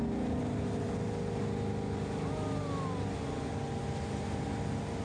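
Wake boat's inboard engine running steadily under way while towing a wakesurfer, with the rush of the churning wake.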